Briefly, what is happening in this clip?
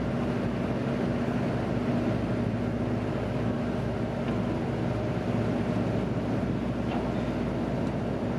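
Purse seine fishing boat's engine running at a steady hum while the boat maneuvers slowly into its slip, with wind buffeting the microphone.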